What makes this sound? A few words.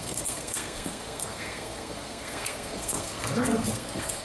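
dog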